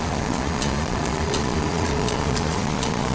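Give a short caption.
Interior running sound of a 1995 Nissan Diesel RM route bus.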